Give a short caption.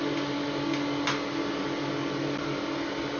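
Steady mechanical hum over a hiss.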